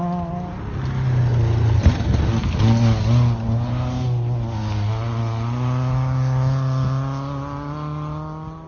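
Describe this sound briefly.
Rally car engines at full throttle on a gravel stage. The pitch climbs and drops sharply again and again through gear changes and lifts. In the later part a lower, steadier engine note holds.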